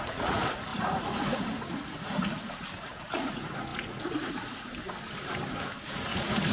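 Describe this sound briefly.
African elephants drinking at a waterhole: water splashing and trickling as their trunks draw it up and spill it, swelling and fading irregularly.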